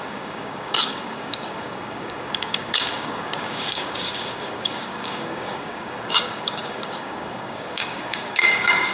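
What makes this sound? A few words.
knife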